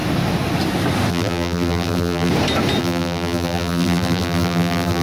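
Jeep engines running steadily under load as a Cherokee XJ tows a stuck Grand Cherokee ZJ out of the mud, with a rushing noise over them.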